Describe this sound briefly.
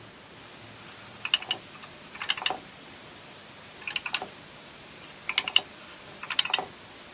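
Keys on the hex keypad of a homebuilt Elektor SC/MP computer being pressed one at a time.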